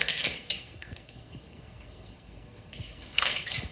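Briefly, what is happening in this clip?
Small parrot bathing in a shallow dish of water, flapping its wings and splashing in two bursts.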